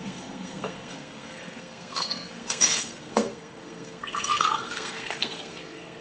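A metal pot clinking against a drinking glass, then milk poured from the pot into the glass with a short splashing fill.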